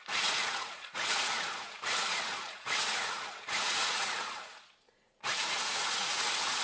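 Cuisinart Elemental 11-cup food processor, fitted with the chopping blade, being pulsed on peanuts with sugar and spices. It runs in a string of short pulses of a bit under a second each, back to back. After a brief pause a longer run of about three seconds starts near the end.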